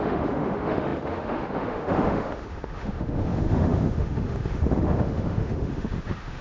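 Wind rushing over the camera microphone during a downhill ski run, mixed with the skis hissing and scraping across packed snow. The noise swells every second or two as the skier turns.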